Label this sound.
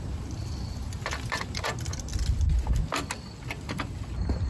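metal bracket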